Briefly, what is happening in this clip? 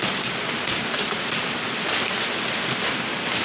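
Steady rushing water noise with frequent short, sharp clicks and taps over it.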